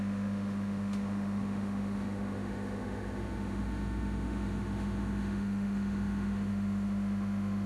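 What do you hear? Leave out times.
A steady machine hum.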